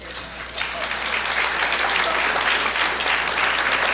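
Audience applause: many hands clapping, swelling about a second in and then holding steady.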